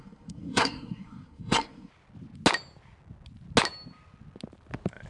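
Four pistol shots, about a second apart, each followed by a short metallic ring from a struck steel target.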